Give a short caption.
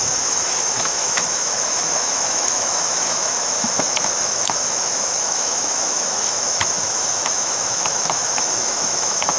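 Steady high-pitched chorus of singing insects, with a few faint clicks scattered through it.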